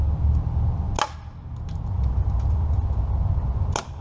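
Two shots from a Daisy Powerline 426 BB gun fired at empty spray cans, each a single sharp crack, about three seconds apart.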